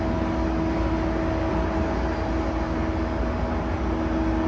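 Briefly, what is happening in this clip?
Running noise inside an E235-1000 series motor car with Mitsubishi full-SiC VVVF control at speed: a steady low rumble of wheels on rail under a steady traction-motor hum.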